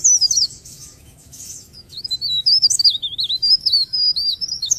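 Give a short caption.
A blerengan (cikrak daun) songbird singing in full voice.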